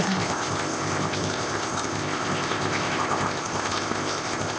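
Curry gravy simmering in a pan, bubbling steadily while a spoon ladles gravy over the koftas; one sharp click just after the start.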